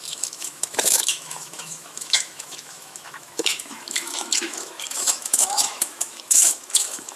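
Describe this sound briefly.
Fingers scraping and patting a sheet of aluminium foil to pick up the last scattered grains of curry rice.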